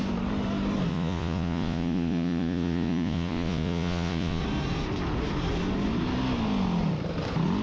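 Dirt bikes racing off-road: engine pitch rising and falling again and again as the throttle is opened and closed, over a steady rush of noise.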